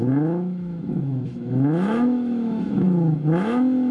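Nissan 370Z's 3.7-litre V6 revved at a standstill in short throttle blips, the pitch rising and falling about three times. It sounds through a newly fitted aftermarket valved exhaust with Y-pipe.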